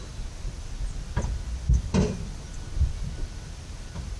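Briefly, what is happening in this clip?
A few scattered knocks over a low rumble.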